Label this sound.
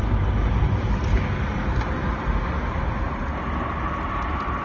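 traffic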